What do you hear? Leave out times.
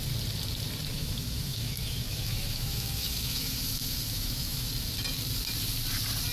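Sliced onions and bitter gourd (karela) sizzling as they fry in hot oil, stirred with a metal spatula that scrapes and clicks against the pans now and then.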